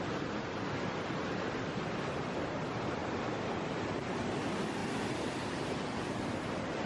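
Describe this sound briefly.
Fast mountain river rushing over whitewater rapids: a loud, steady rush of water.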